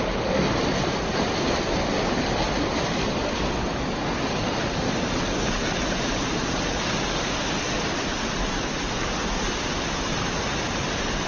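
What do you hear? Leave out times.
Whitewater rapids rushing steadily over rock shoals, a loud, even roar of water.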